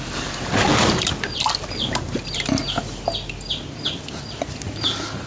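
Young poultry chicks, about six days old, peeping faintly: a string of short, high, falling chirps, several a second. A sharp click comes just after the start and a brief rustling noise about half a second in.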